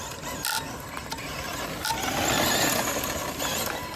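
Traxxas Mudboss RC dirt oval car running on packed dirt: its electric drivetrain whirs and its tyres scrabble, swelling briefly in the middle as it powers on. Two sharp clicks are heard, one under a second in and one about two seconds in.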